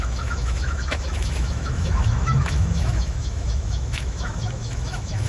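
Leafy weeds and vines rustling as they are pulled up by hand, with a few sharp snaps. A bird, likely a chicken, clucks in runs of quick short calls.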